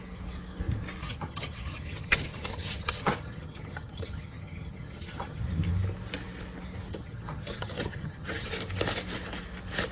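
Hands counting paper banknotes and sliding them into a clear plastic binder sleeve: soft, scattered rustles, flicks and crinkles.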